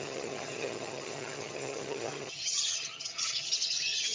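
A steady low hum at first. About two seconds in, it cuts to a flock of caged budgerigars chattering, with many overlapping high chirps.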